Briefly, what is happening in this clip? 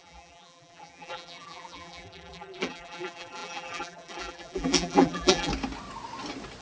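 Ratcheting clicks and small metal knocks as the indexing lock handle on a Ryobi BS904G bandsaw's table trunnion is fitted and turned to lock the table.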